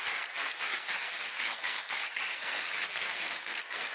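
Audience applauding, a loud, dense clapping that holds steady throughout.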